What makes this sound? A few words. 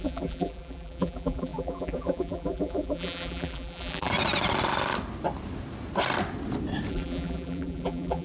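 chicken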